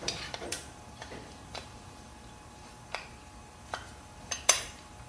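Light metal clicks and taps of hand tools on a carburetor while a stuck main jet is worked loose. They come scattered and uneven, the sharpest near the end.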